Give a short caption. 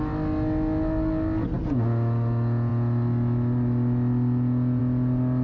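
Turbocharged three-cylinder engine of a Stage 3 remapped VW up! TSI pulling hard under full throttle, heard from inside the cabin, its pitch rising slowly.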